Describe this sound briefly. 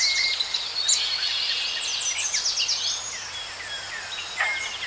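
Small songbirds chirping and trilling, many short calls and quick falling notes overlapping.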